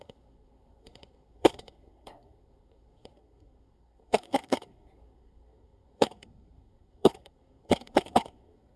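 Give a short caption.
Airsoft electric guns (AEGs) firing.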